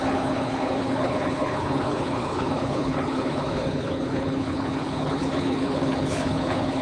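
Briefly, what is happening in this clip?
1980 Poreba TPK90 engine lathe running under power, its spindle and chuck turning.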